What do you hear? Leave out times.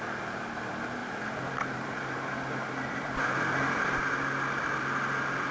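Outboard motor of a RIB running under way, with wind and water rushing past.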